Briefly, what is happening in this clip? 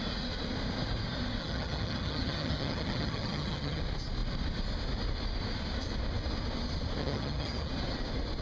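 Double-stack intermodal freight cars rolling past at speed, with a steady rushing noise from steel wheels on rail and no let-up.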